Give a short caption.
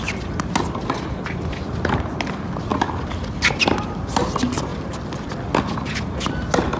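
Tennis rally on a hard court.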